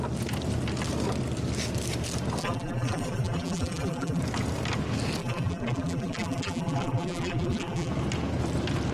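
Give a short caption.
Wet gill net being hauled by hand over the side into a boat: water drips and splashes, with many irregular sharp ticks and knocks as the net and its fittings come over the edge. A steady low hum runs underneath.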